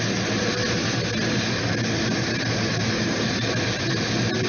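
Steak and vegetables sizzling on a Tayama electric indoor grill: a steady, high hiss.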